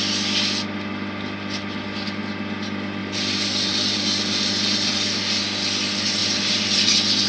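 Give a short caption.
Wood lathe running with a steady motor hum while abrasive paper hisses against a spinning oak pen blank, sanding out the last small tool marks.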